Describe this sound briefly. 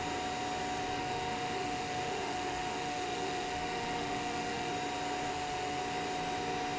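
Steady whir of small electric cooling fans on the laser engraver setup, with a constant hum running through.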